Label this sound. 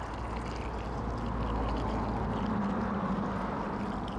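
pouring water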